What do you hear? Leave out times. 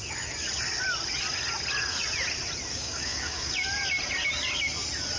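Birds chirping and calling in many short, quick notes over a steady high insect drone.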